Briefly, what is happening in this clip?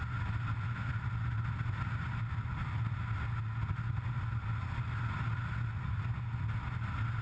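Road vehicle cruising at a steady speed: a constant, unchanging noise of engine, tyres and wind with a strong low hum.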